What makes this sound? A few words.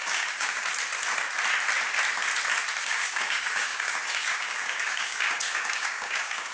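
applause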